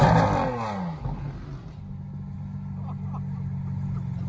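Lamborghini Aventador SVJ's V12 revving, its pitch sweeping up and down, then dropping off about half a second in to a steady low idle as the car rolls away.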